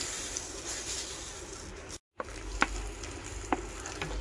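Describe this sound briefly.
Breakfast cooking on the stove with a steady sizzling hiss.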